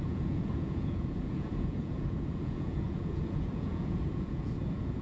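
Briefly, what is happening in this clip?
Steady, unchanging low cabin noise of a Boeing 767-300 on approach to land, the engines and airflow heard from inside the cabin.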